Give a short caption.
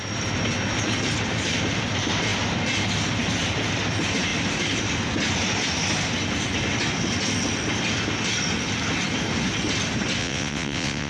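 Long freight train of covered grain wagons rolling past with steady wheel and rail noise and clickety-clack over the joints. The leading EMD GT-22CW locomotive's horn sounds two chords.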